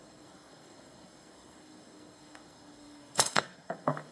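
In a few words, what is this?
slingshot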